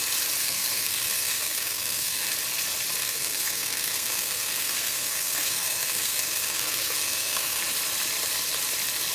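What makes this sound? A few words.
frying food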